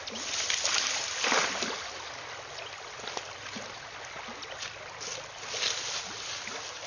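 Rain falling: a steady hiss with scattered ticks of drops, swelling louder a few times.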